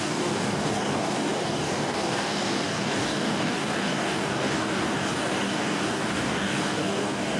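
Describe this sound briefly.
Coupled E6 and H5 series Shinkansen trains running slowly past at close range, a steady rolling rumble and hum.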